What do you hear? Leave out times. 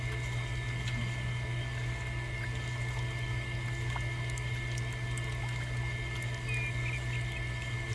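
Small electric motor running steadily with a whine, driving the belt-driven rollers of a miniature sugarcane juice press.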